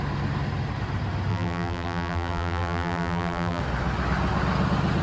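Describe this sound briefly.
Scania 164L 580 V8 through a straight-pipe exhaust.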